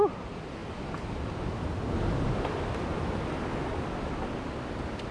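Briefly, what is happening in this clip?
Ocean surf surging and washing against a rock ledge, a steady rush of water.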